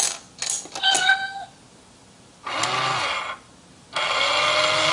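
Battery-powered cat coin bank toy. A few sharp clicks come first as a coin is set on its lid. Then its small motor hums twice while it plays recorded meows as the cat's paw comes out to sweep the coin inside.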